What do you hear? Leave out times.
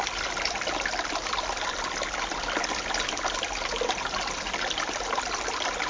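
Small half-frozen stream running and trickling over a little step between ice and a fallen log, a steady quiet rush of water with many small splashes.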